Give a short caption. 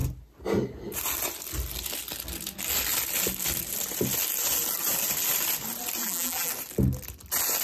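Thin clear plastic bag crinkling and rustling close up as peeled potatoes are pulled out of it, in several bouts with short pauses. A few dull knocks come as the potatoes are set on a wooden cutting board.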